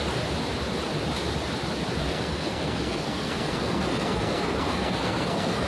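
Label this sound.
stream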